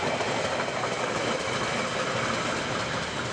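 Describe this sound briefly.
Passenger carriages rolling past close by on the rails behind a DFB diesel locomotive, the wheels running over the track in a steady rush.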